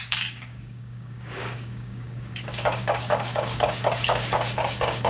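MAC Fix+ setting spray misted from its pump bottle onto a face: a short soft hiss about a second in, then a run of quick soft ticks, about five a second.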